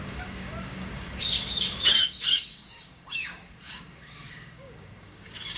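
Blue-naped parrots squawking: a burst of loud, harsh calls about two seconds in, then shorter squawks spaced out over the following few seconds.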